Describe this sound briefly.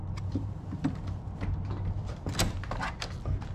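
Clicks and knocks of a card-key hotel room door being unlocked and opened.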